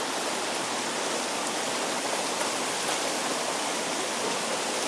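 Shallow, stony forest stream flowing, a steady rushing of water.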